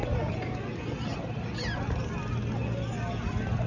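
Ambient chatter of people in an open public square: scattered voices talking and calling out, too distant for words to be made out, over a steady low rumble.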